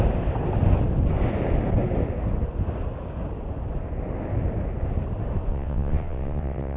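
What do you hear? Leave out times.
Wind rushing over an action camera's microphone in paraglider flight.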